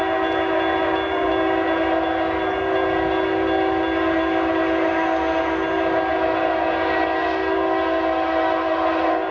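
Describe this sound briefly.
CSX freight locomotive's air horn sounding a chord almost without a break as the train approaches the grade crossing.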